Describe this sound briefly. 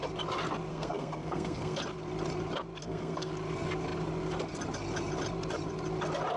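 NT18K mini excavator's engine running steadily while its arm and bucket work through a pile of corrugated sheet metal and lumber, with frequent knocks, clanks and crunches of debris throughout.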